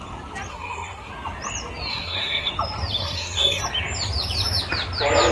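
A small bird calling in a quick series of short, high, downward-sliding chirps in the second half. Under it a low rumble grows steadily, from a train approaching in the distance.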